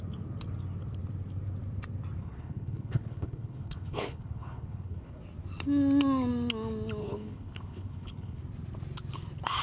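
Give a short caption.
Someone biting and chewing crisp fresh gooseberries: a run of short sharp crunching clicks.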